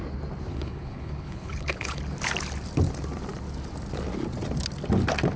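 A small hooked fish splashing at the surface as it is lifted out of the water on a fishing rod, with sharp knocks and splashes of the fish and tackle against the kayak. The splashing and knocking starts about one and a half seconds in and peaks about four and a half seconds in.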